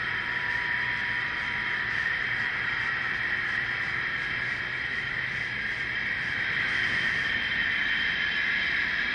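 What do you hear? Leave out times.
Model train running along the track: a steady whir and hum from the model locomotives' motors and the wheels rolling on the rails.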